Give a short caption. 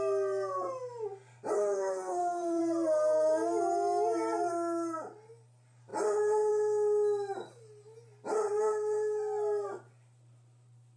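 Pet dogs howling, a series of about six long, drawn-out howls with short pauses between them, the pitch sliding down at the ends and two voices overlapping at times.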